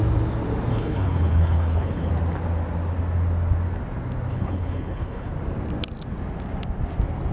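Steady low hum of a vehicle engine over outdoor background noise, with a few light clicks about five and a half seconds in.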